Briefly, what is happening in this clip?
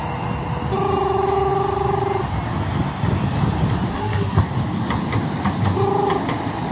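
Road traffic passing on a busy street, with a Manchester Metrolink tram running by.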